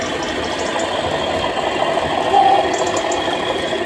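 Model train of Mk2 coaches running along the layout's track: a steady running noise, with a brief louder tone about two and a half seconds in.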